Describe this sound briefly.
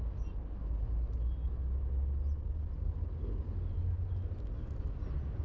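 A steady low rumble runs throughout.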